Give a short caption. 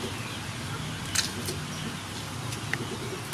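Scattered light snaps and clicks as water hyacinth flowers are pulled off their green stalks by hand, over a steady outdoor background with a few short bird chirps.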